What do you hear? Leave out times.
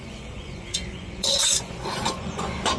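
Metal kitchenware clinking.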